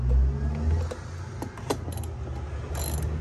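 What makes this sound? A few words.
ratchet wrench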